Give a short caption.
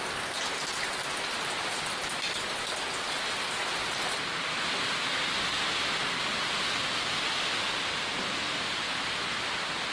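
Steady rain falling, with scattered louder drops striking close by.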